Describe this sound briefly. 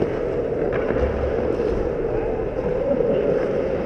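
Ice hockey skate blades scraping and carving on the ice around the goal. Sharp clacks of sticks and puck are scattered through it.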